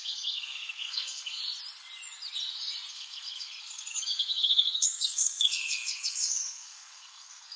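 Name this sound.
bird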